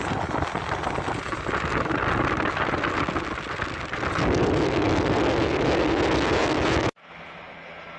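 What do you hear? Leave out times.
FS 740 steam locomotive working a train past under heavy steam: its exhaust and running noise are mixed with strong wind on the microphone.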